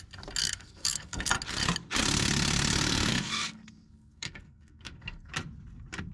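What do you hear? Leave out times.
Cordless impact wrench hammering loose the bolts that hold a power steering gearbox to a truck's frame.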